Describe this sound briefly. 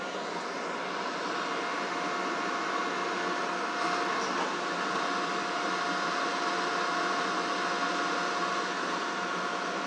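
Interior of a CTA 3200-series rapid-transit railcar: a steady fan-like hum of the car's equipment as the train pulls into a station and comes to a stop.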